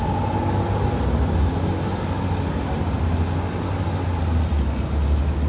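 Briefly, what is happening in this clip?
Street traffic.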